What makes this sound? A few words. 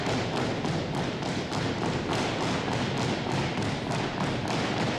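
footsteps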